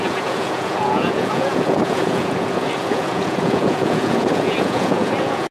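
Motorboat under way on a river: a steady engine drone with water rushing along the hull and wind on the microphone. The sound drops out briefly near the end.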